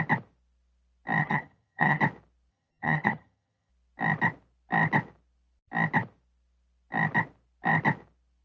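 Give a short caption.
Frog croaking.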